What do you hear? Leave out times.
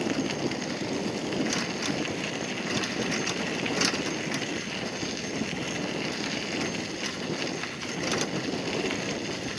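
Bicycle riding over a sandy gravel path: a steady crunch of tyres with occasional clicks and rattles.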